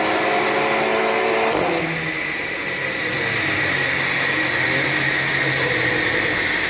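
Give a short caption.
VW Golf 7 GTI's turbocharged four-cylinder engine at full throttle on a chassis dyno, its revs climbing steadily in one long pull with no gearshift.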